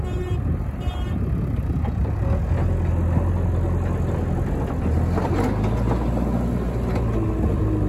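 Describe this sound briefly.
Heavy diesel engines of a backhoe loader and tipper trucks running steadily.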